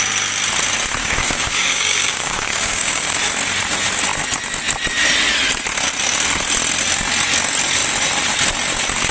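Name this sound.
jackhammer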